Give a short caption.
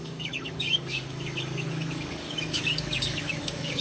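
Caged lovebirds and budgerigars chirping, many quick high chirps in runs that pause briefly.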